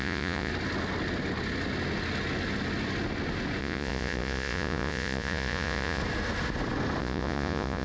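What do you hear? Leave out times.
BMW F750GS motorcycle's parallel-twin engine idling steadily.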